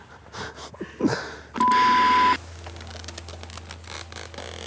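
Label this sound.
censor bleep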